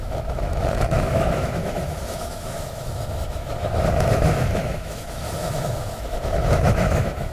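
Fingernails scratching a notebook, close-miked, in a continuous rustling scrape that swells and eases every second or two.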